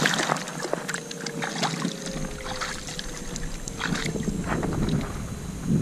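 A released redfish kicking free of the hands and splashing away beside a boat hull: one loud splash right at the start, then small splashes and drips of water.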